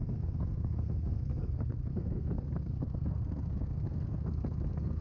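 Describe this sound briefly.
Wind rushing over the microphone with a vehicle's engine and road noise beneath, loud and steady.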